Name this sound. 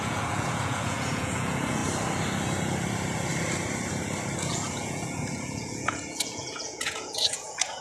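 motor vehicle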